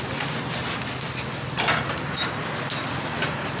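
Charcoal fire in a döner grill crackling, with scattered sharp pops and clicks over a steady low hum.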